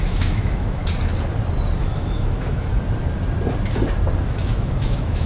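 An aerosol spray can's mixing ball clinking in a few short separate bursts as the can is handled and shaken, over a low steady hum.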